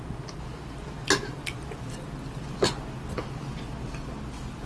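Eating at a table: two sharp clicks about a second and a half apart, with a few fainter clicks, over a steady low hum.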